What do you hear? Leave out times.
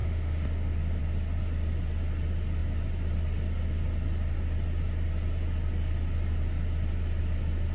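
Vehicle engine running steadily, heard from inside the cab as a deep, unbroken drone.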